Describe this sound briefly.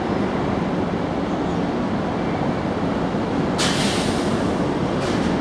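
Steady low rumbling background noise.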